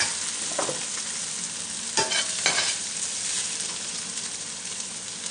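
Sliced okra sizzling in hot oil in a stainless steel pan while a spatula scrapes and scoops it out, after about seven minutes of frying. A few sharp scrapes stand out over the steady sizzle, which stops abruptly just before the end.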